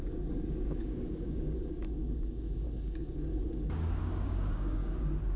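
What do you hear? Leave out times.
Wind buffeting and rolling road noise on a road bike's handlebar-mounted camera while riding.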